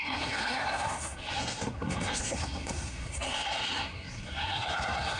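Young goats (kids) bleating, several loud bleats one after another.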